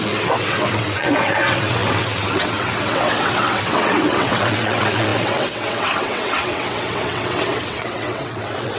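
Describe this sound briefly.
High-pressure washer jet spraying a car's underside and wheel well, a steady hiss of water over a low steady hum, with a few short clicks and knocks.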